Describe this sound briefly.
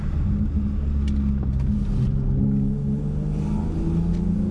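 BMW 328i E36's straight-six, breathing through a stainless exhaust and 6-into-2 header, heard from inside the cabin while driving: the engine note climbs under acceleration and drops back at the shifts of the manual gearbox.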